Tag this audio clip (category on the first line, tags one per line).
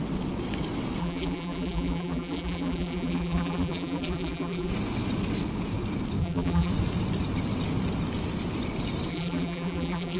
Soundscapes > Nature
sound-installation
alice-holt-forest
nature
weather-data
Dendrophone
modified-soundscape
artistic-intervention
phenological-recording
natural-soundscape
raspberry-pi
field-recording
soundscape
data-to-sound